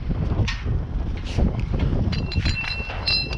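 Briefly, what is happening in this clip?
Clicks and knocks of a person climbing a steel windmill tower, gloved hands and boots striking the galvanised rungs and braces, over a low rumble of wind buffeting the microphone.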